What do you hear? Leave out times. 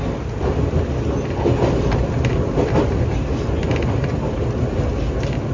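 Ryutetsu Nagareyama Line commuter train running, heard from inside the carriage: a steady low rumble with irregular clicks and knocks from the wheels on the track.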